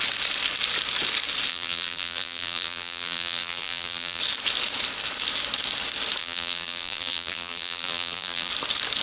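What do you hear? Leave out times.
Bacon-wrapped sausages and ramen noodles frying on a hot pan, sizzling and crackling steadily.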